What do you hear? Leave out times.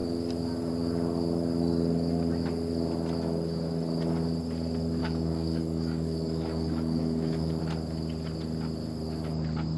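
A 2021 Yamaha XT250's single-cylinder engine running at low, steady revs, picked up by the camera's built-in microphone. Crickets chirp in a steady, pulsing high trill throughout.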